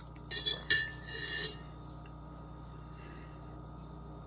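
A metal teaspoon clinking against a ceramic mug several times in the first two seconds, short bright ringing taps. A steady low hum continues underneath.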